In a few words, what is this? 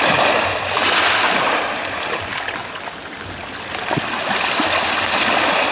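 sea waves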